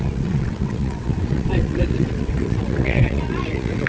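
Wind buffeting the microphone as a steady low rumble, with faint voices in the background.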